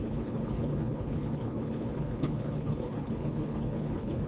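Steady low background hum of room noise, even throughout, with no distinct events.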